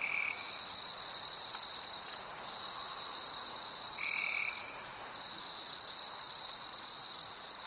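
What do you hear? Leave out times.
Night forest ambience: a continuous high-pitched trill of night insects or frogs, breaking off briefly a few times.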